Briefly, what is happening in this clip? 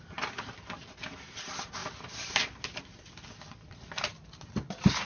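Sheets of paper rustling and crinkling in irregular bursts as a letter is handled.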